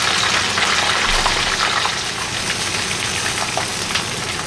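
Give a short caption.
Whole mangrove snapper frying in hot oil in a skillet.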